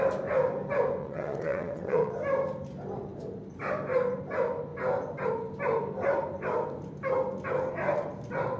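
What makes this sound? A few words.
dog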